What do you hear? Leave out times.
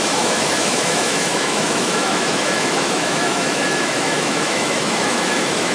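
Torrential rain pouring through a leaking train-station roof and cascading in sheets onto a flooded platform: a steady, dense rush of falling water.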